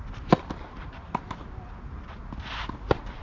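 Tennis ball struck hard by a racket on a serve a little under half a second in, then the lighter bounces and hits of a rally on a clay court, with a short scrape and another hard racket hit about two and a half seconds in.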